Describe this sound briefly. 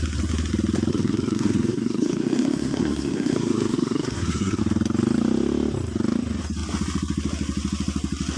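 Dirt bike engine running under way along a rough trail, its pitch dipping and rising again and again with the throttle.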